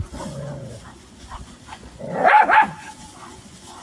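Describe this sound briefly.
A dog barking in short, sharp bursts.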